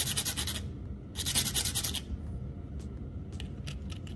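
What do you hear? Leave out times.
Stripped copper wire tips being rubbed rapidly back and forth on fine sandpaper to sharpen them to a point: a fast, dense scratching.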